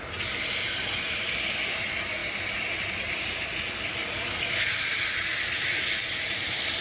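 Raw pork chops sizzling as they are laid into a hot oiled frying pan. The hiss starts suddenly about half a second in as the first chop hits the pan and grows louder about four and a half seconds in as the second one goes in.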